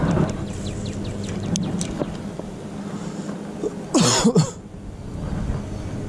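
A person coughing: two quick harsh bursts about two-thirds of the way through.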